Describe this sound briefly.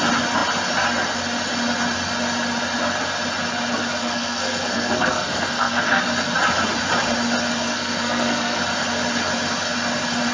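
High-reach demolition excavator's diesel engine running steadily under a constant hiss.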